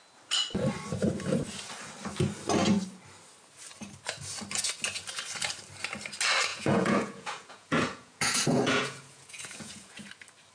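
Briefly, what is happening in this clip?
Metal-on-metal clinks and scraping from a steel kitchen sink basket strainer being taken apart.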